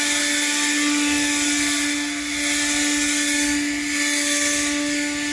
Sound effects > Other mechanisms, engines, machines
TOOLPowr-Samsung Galaxy Smartphone, CU Bauer 20V Leaf Blower, Blowing Sawdust Away Nicholas Judy TDC
A Bauer 20V leaf blower blowing sawdust away. No leaf elements.
away, blow, leaf-blower, Phone-recording, sawdust